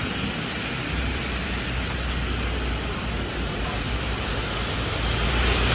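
Steady hiss of rain, with a low engine rumble from a vehicle on the wet road coming in and growing louder toward the end.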